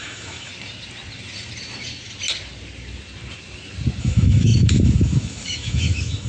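Two sharp clicks, one near the middle and one about four and a half seconds in, with low, irregular rumbling thumps starting about three and a half seconds in.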